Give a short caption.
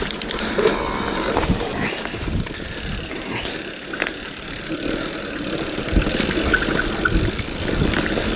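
Full-suspension electric mountain bike riding a bumpy dirt forest trail: steady tyre rumble with frequent knocks and rattles as the bike goes over roots and ruts.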